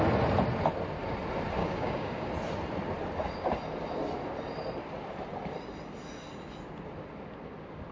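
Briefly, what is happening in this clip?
Chiltern Railways class 168 diesel multiple unit pulling away and passing close by: diesel engines running under power over the rumble of the wheels on the rails, with a few sharp clicks from the wheels.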